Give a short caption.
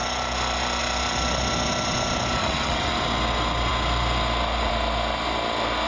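Align T-Rex 550 electric radio-controlled helicopter in steady flight, heard close up from a camera on its frame: a loud, steady whine of the motor and gears with rotor noise.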